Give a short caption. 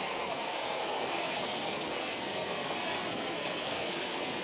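Boeing 737-800's CFM56-7B turbofan engines running at taxi power as the jet taxis past, a loud, steady rush of engine noise with a faint high whine over it.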